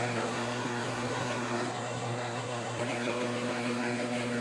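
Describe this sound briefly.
Electric box fan running: a steady low hum with an even airy hiss.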